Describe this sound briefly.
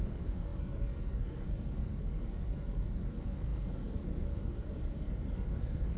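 Steady engine drone and road rumble heard inside the cab of a vehicle cruising on a highway, with an even low hum that does not change.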